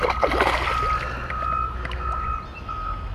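Baitcasting reel whirring in short, evenly spaced pulses, about two a second, while a hooked smallmouth bass is played, over a low steady rumble.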